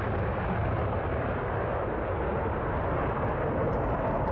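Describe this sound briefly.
F/A-18 Hornet's twin General Electric F404 turbofans at full afterburner on the takeoff roll and climb-out: loud, steady jet noise that loses its high end as the fighter pulls away.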